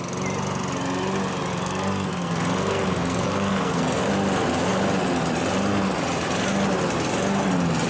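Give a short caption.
Small gasoline walk-behind lawn mower engine running continuously while being pushed through deep snow to clear it, its pitch wavering up and down.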